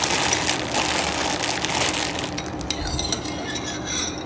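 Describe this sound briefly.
Plastic bag crinkling and rustling as packaged yellow noodles are handled and tipped into a ceramic bowl, with occasional light clinks of dishes.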